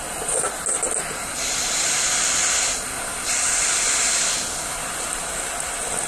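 Small gas torch jet hissing as it blows a blue flame, in two stretches of about a second each with a short dip between. A few sharp clicks come about half a second in, and lighter clicks near the end.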